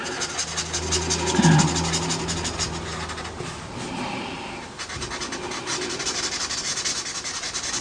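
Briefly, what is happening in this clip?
Promarker alcohol marker's chisel nib rubbing on colouring-book paper in a steady run of quick, short strokes as it fills in a solid area of colour.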